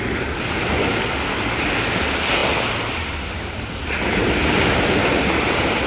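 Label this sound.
sea waves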